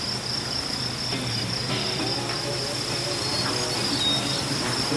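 All-terrain vehicle running along a rough dirt trail: a low engine hum and ride noise, with a thin, high-pitched whine that stays steady throughout.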